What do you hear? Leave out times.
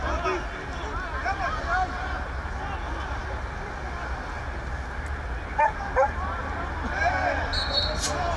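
Shouts and calls of footballers during play, scattered through.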